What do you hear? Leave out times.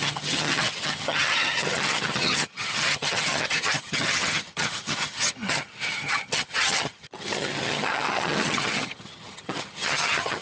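Heavy canvas ground sheet being spread out and smoothed by hand over dry leaf litter: loud rustling and scraping in quick strokes.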